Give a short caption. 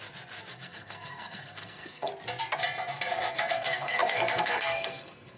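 Small brass wire brush scrubbed hard back and forth over a rusty steel suspension bolt, scraping the rust off: rapid rasping strokes broken by a few short pauses.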